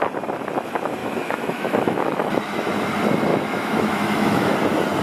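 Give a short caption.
DISD SD300N wheel loader's diesel engine working under load as the bucket pushes sand.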